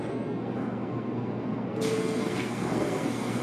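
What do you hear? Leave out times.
Interior running sound of a JR Kyushu 813 series electric train car, a steady rumble with faint thin wheel squeal.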